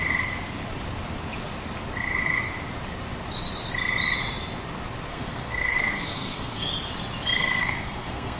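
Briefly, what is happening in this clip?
Frog chorus with scattered short, high chirps.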